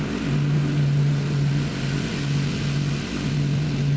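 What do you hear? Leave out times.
Ariens Zoom 42 zero-turn riding mower running while mowing.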